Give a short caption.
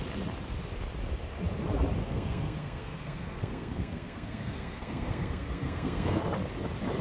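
Wind buffeting the microphone.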